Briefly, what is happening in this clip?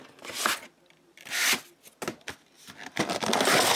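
Card-box packaging being handled: several bursts of crinkling and tearing.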